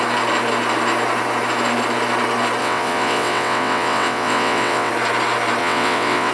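Metal lathe running steadily while its tool turns a 12L14 steel bar, a constant whir with a low hum. Speeds and feeds are deliberately set wrong, so the chips come off in long unbroken strings instead of breaking.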